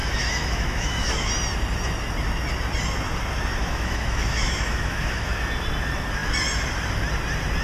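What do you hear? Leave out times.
Birds calling.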